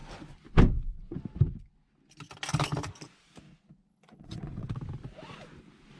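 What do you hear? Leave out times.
Handling noises in a car cabin: several thunks and knocks.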